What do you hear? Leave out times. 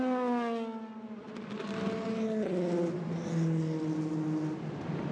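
Vanwall Vandervell 680 Le Mans Hypercar's Gibson GL458 4.5-litre V8 racing engine at race pace, its pitch rising under acceleration and falling off the throttle, with sudden jumps at each gear change.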